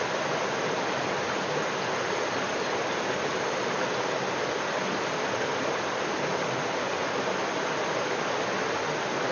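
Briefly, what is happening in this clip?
Flowing stream water, a steady, even rushing.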